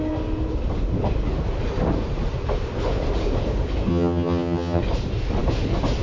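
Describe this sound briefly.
Express passenger train running on the rails, heard from aboard, its wheels clacking over the rail joints under a steady rumble.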